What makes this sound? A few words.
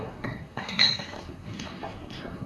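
hammer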